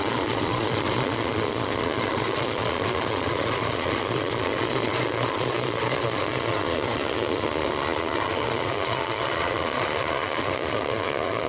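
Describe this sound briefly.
Aircraft engines running steadily with a constant rush and low drone.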